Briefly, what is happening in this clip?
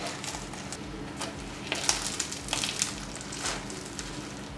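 A crisp, flaky layered pastry (saya çöreği) being torn apart by hand, its crust crackling and crunching in irregular bursts as the layers break and flake off.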